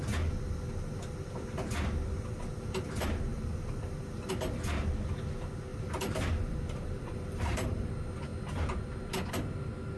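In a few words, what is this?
locomotive controls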